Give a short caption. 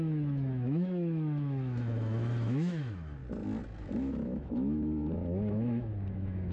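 KTM EXC enduro motorcycle engine revving up and down close by, heard from on the bike.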